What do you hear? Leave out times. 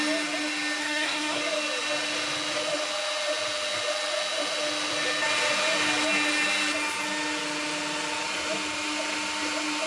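CNC router spindle running with a steady whine while a ball-nose end mill cuts finishing passes into glued-up softwood stock. Tones that rise and fall recur throughout, and the cutting noise swells a few times.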